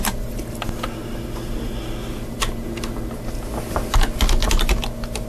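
Computer keyboard being typed on: scattered keystrokes, with a quick run of several about four seconds in, over a faint steady hum.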